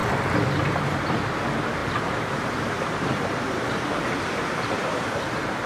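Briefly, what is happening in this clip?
Steady rushing outdoor noise with faint distant voices in it.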